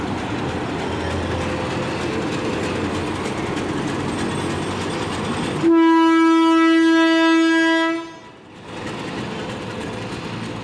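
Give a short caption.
Diesel locomotive's engine running as it hauls a passenger train out of the station.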